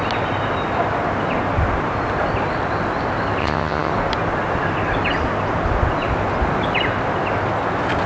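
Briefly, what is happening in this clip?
Steady outdoor background noise with short, high chirps from small birds scattered throughout.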